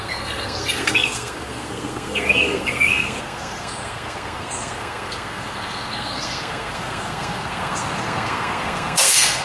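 A single shot from a .22 Crosman GuideHawk air rifle about nine seconds in: one short, sharp report. Birds chirp a few times earlier.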